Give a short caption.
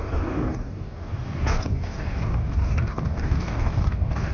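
A downhill mountain bike being ridden down a dirt trail, heard from an action camera: wind rushing over the microphone and the rumble of the tyres and bike over the ground.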